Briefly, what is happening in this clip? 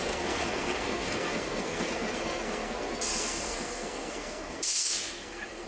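A slow freight train of empty gondola cars rolling by, with knocks from the wheels over the rail joints.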